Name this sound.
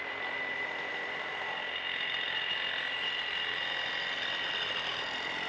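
reciprocating saw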